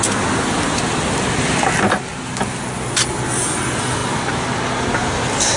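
Vauxhall Astra hatchback tailgate being unlatched and lifted: sharp clicks and a short rising sound about two seconds in. A steady low engine hum runs underneath throughout.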